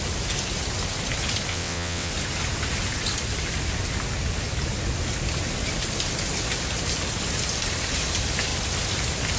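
Mistral wind blowing through a stand of dry giant cane (Arundo donax), the dry leaves and stalks rustling with many small clicks and ticks over a steady low wind rumble.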